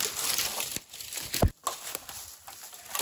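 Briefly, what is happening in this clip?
Long dead branches dragged and carried over dry leaf litter and pine needles: irregular rustling, crackling twigs and footsteps.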